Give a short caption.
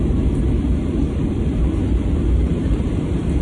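Cabin noise of a Boeing 737-800 taxiing, heard from a window seat beside its CFM56-7B engine: a loud, steady low rumble.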